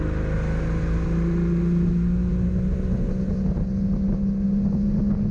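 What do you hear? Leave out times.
Bass boat's outboard motor running the boat across open water, its low pitch rising slowly as it gathers speed, under heavy wind noise on the microphone and water rushing past the hull.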